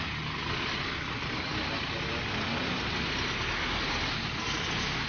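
Toyota Hilux four-wheel drive engine running at low revs as the ute crawls up a rutted dirt track, a steady low drone that swells slightly about four seconds in.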